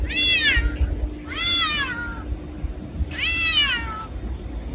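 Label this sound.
cat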